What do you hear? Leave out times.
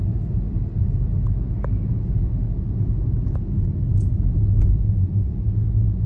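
A car driving, with a steady low rumble of engine and road noise and a few faint clicks.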